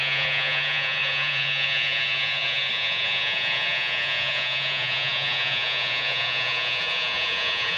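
Steady running noise of an HO-scale model train hauling a long coal train, with a low hum that stops about seven seconds in.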